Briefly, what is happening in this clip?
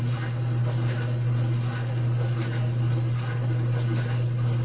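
Dishwasher running its wash cycle: water spraying and splashing inside the tub over a steady low motor hum.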